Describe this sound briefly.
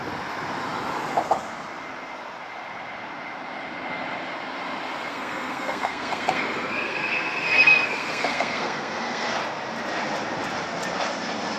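Airbus A321 jet engines at approach power on final approach.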